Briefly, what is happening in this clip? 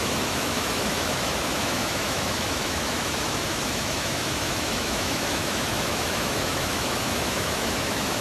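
Waterfall: falling water making a steady, even rush that does not change.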